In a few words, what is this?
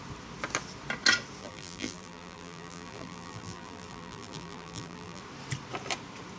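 metal tools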